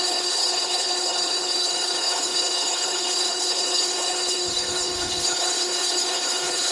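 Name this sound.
spray gun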